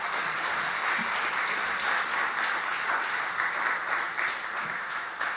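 Audience applauding, a steady patter of many hands that dies away near the end.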